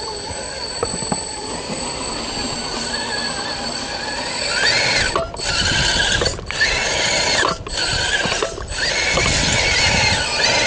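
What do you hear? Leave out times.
Electric motor and gear drivetrain of a radio-controlled scale crawler truck whining as it crawls through mud, the high whine dropping out briefly several times as the throttle comes off and on.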